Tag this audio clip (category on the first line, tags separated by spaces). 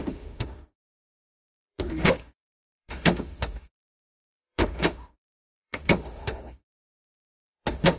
Sound effects > Objects / House appliances
close dollhouse door foley open Phone-recording plastic